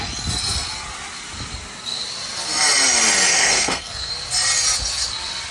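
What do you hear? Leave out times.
Rasping, scraping noise of stone-masonry tool work on stack stone, coming in several bursts.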